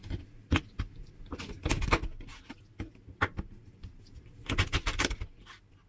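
Kitchen knife cutting raw chicken on a wooden cutting board: scattered sharp knocks and taps of the blade on the board, with quick runs of several strikes about one and a half seconds in and again about four and a half seconds in.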